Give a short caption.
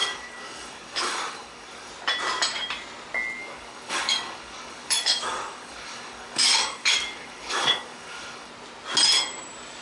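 Plate-loaded dumbbells' iron plates clinking with each overhead press: sharp metallic clinks with a short ring, coming irregularly.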